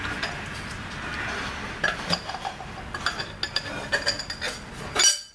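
Light metal clinks and taps from parts being handled at a tractor engine's oil filter housing during an oil change. They come in a quick, irregular run from about one and a half seconds in, end in a louder clank near the end, and then the sound cuts out abruptly.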